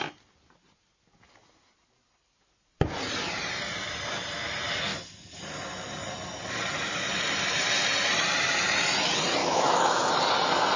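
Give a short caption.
Donmet 132A micro gas-welding torch flame hissing steadily while welding a steel heating pipe.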